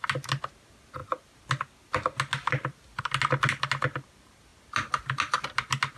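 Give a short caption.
Royal Kludge RK61 mechanical keyboard being typed on.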